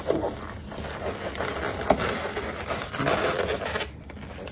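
Latex modelling balloons being handled and worked: a twisted 260 balloon fed around a round-balloon eye, the latex rubbing against latex and hands in irregular bursts, with a few short sharp sounds.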